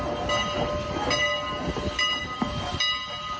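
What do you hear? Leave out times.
Steam locomotive No. 89, a 2-6-0 Mogul, rolling slowly past close by, its bell ringing in a steady, even rhythm over the low rumble of the moving engine.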